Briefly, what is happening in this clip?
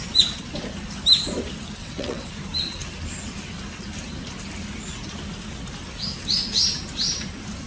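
Light autumn rain falling steadily on earthenware sauce jars (onggi), a soft even hiss.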